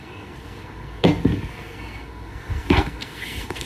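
Two short knocks from a cardboard shipping box being handled, the first loud, about a second in, and a weaker one near three seconds.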